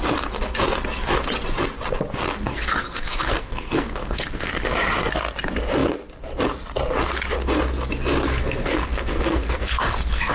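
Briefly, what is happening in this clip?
Close-miked chewing of a mouthful of frosty crushed ice: a dense, continuous run of crisp crunches and crackles.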